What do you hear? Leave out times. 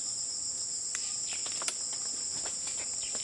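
Steady, high-pitched insect chorus, with a few short clicks and snaps scattered through it.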